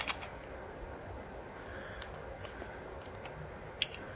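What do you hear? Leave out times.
Light plastic clicks and taps from a clear plastic memory-card case being handled and opened to take out a Sony XQD card.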